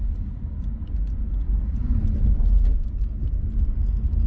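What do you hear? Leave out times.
A car driving along a road.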